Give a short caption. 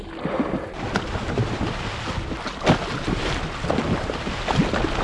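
Wind buffeting the microphone and water sloshing against a jet ski's hull on open ocean, with a few sharper slaps.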